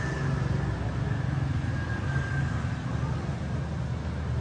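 Steady low engine hum over a continuous background of outdoor noise.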